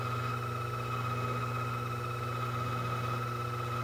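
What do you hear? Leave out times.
Sherline CNC chucker lathe running a turning cycle, its tool cutting the spinning part: a steady low hum with a steady high whine over it.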